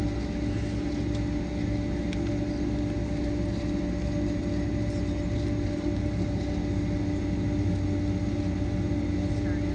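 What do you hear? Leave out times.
Inside the passenger cabin of a Boeing 767-300ER taxiing: a steady low drone of the engines at taxi power, with a constant hum running through it.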